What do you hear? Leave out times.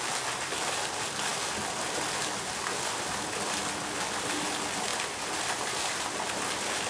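Pond fountain jet splashing steadily back onto the water's surface.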